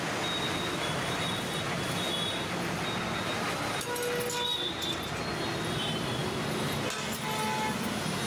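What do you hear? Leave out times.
Busy roadside ambience.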